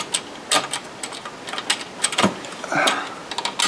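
Irregular light metallic clicks and taps as a loosened spiked T-nut and a small tool are handled against the wooden underside of a pinball playfield. A brief scrape comes about three seconds in, and the loudest click comes near the end.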